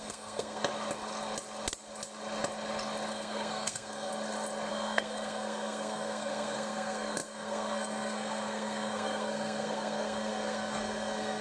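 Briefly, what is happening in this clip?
Suntec Wellness hot-air popcorn maker running.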